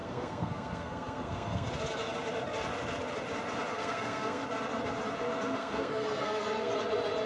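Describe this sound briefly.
A car-carrying train loaded with cars rolls past, its wheels and wagons running noisily over the rails.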